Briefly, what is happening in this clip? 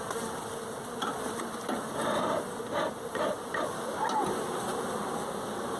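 Honeybees buzzing steadily around an opened wooden hive.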